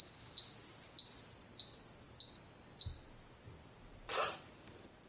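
Instant Pot electric pressure cooker giving three long, even beeps as its pressure-cook program starts, followed by a short brief rustle.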